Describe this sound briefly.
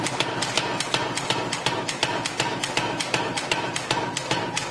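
Power hammer pounding a glowing axe blank in rapid, even blows, in two long runs with a short break between.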